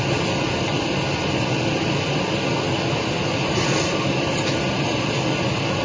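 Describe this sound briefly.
Steady machine hum in a small room, like an air conditioner or fan running, with a few brief faint clicks from eating with chopsticks.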